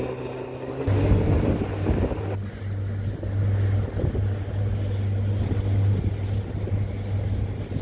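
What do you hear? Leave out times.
Outboard motor on a 21-foot Carolina Skiff, rising in pitch as the throttle opens.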